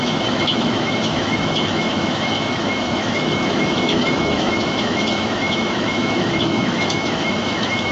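Steady night-time city background noise, with a faint high tone that dips about twice a second and a few scattered faint ticks.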